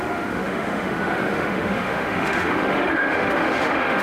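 Airbus A380's four Rolls-Royce Trent 900 turbofans during a slow, low flypast: a steady jet rumble with a thin whine that rises slightly in pitch, growing a little louder about three seconds in. Relatively quiet for so large an airliner.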